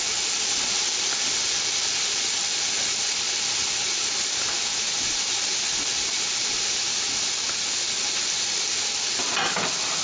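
Chuck roast sizzling as it sears in hot oil in an electric pressure cooker's inner pot: a steady hiss, with a few short crackles near the end.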